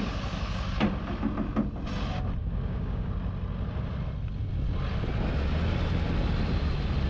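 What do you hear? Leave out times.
A 1999 Ford F-250 Super Duty pickup's engine idling steadily.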